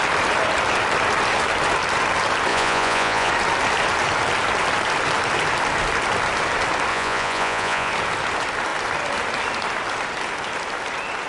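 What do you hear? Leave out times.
Audience applauding.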